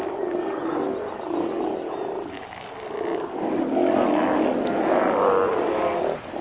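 A crowd of Steller sea lions growling and roaring together on their haul-out rock, many deep calls overlapping and bending in pitch. The chorus dips around the middle and grows louder in the second half.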